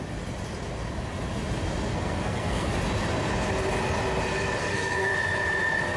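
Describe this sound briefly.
Freight train cars (covered hoppers and tank cars) rolling past close by, a steady rumble of wheels on rail with intermittent high-pitched wheel squeal.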